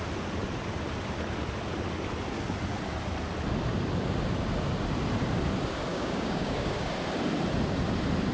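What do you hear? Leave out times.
Rushing water of small cascades and a waterfall pouring over mossy rocks into pools, a steady, loud hiss of water with no pitch.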